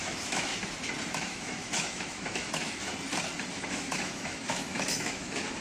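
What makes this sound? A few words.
freight train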